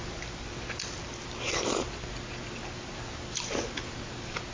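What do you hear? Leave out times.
Eating sounds: metal chopsticks and a spoon clicking and tapping against a pot of kimchi stew and a steel rice bowl, many short clicks, with chewing and a couple of longer slurps of broth.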